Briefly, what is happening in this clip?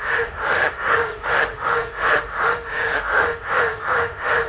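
Dense chorus of tropical frogs calling together.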